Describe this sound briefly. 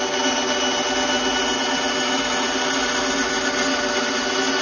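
Band saw running, its blade cutting through a thin wooden panel.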